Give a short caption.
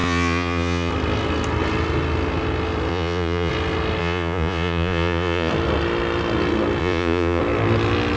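Engine and propeller of a 1:5 scale SAI KZ II radio-controlled model airplane running steadily in flight.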